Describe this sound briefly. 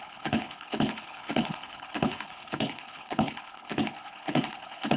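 Microcosm M17 1.6cc model hit-and-miss engine running.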